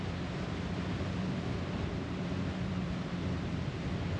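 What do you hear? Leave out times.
A harbour ferry's engines running steadily at cruising speed, a constant low drone, over the rushing churn of water in the propeller wake.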